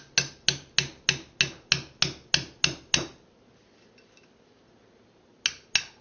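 Small hammer tapping a steel pin punch to drive a lever out of a Browning Hi-Power pistol slide: about a dozen quick, sharp taps at roughly three a second, then after a pause of about two seconds, four more taps.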